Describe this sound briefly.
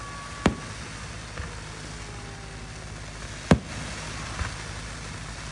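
Fireworks display shells going off.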